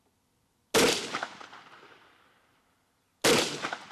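Two 9mm shots from a CZ Scorpion, about two and a half seconds apart, each followed by a long echo that fades over about two seconds.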